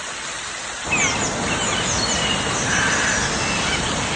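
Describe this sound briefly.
Outdoor birdsong ambience: many small birds chirping high and fast.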